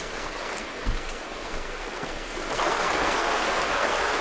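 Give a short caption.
Shallow mountain river rushing over rocks, loud and close.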